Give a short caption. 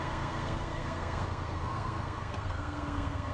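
Honda CBR500R's parallel-twin engine running at cruising speed, with wind and road noise over the tank-mounted camera.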